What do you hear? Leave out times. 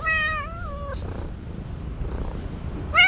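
A stray cat meowing while being stroked.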